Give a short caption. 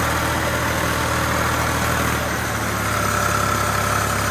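Tractor engine running steadily while pulling a finish mower, getting louder in steps a few times.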